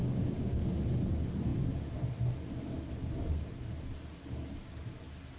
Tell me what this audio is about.
thunder noise 001
single thunder burst with light rain
thunder, field-recording, rain